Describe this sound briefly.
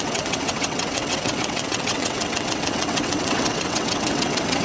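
SimSun Apollo-80FCV folder gluer running in production.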